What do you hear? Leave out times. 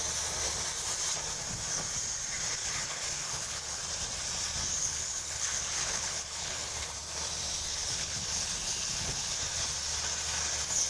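Oxy-fuel cutting torch hissing steadily as its oxygen jet cuts through 20 mm steel plate.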